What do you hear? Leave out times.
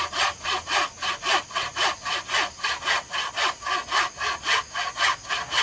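Hand saw cutting bamboo with a back-and-forth rasp. A short run of strokes and two sharp knocks come first.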